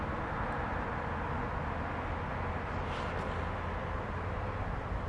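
Steady outdoor background noise with a low rumble, with a brief faint higher sound about two and a half seconds in.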